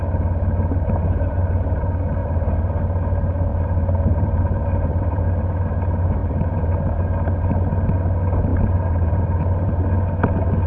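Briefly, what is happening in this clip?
Golf cart driving over grass: a steady motor whine over a low rumble, with a few sharp knocks from the cart jolting.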